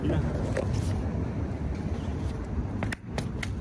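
A spare steel wheel and tyre rolled by hand over concrete pavement, a steady low rumble, followed by a few sharp knocks near the end as it is handled.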